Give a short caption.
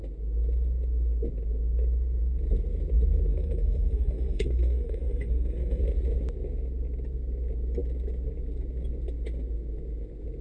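Mercedes G500's V8 engine giving a steady low rumble as the SUV crawls over a rough dirt trail.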